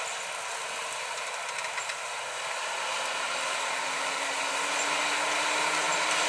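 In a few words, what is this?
tractor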